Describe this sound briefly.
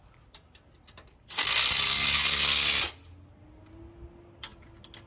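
Milwaukee M18 cordless drill with a socket adapter driving masonry lag bolts through a steel wall-mount bracket into brick.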